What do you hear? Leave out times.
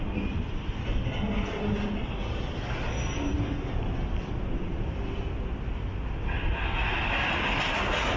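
Freight train of container flat wagons rolling slowly along a station platform, with a steady low rumble of wheels on rails.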